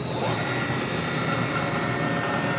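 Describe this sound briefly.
Four-ball wear tester: steady lab hum with a few metallic clicks as the clamped ball cup is set into the machine.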